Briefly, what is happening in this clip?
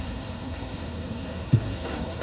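Fries being tossed in a stainless steel bowl.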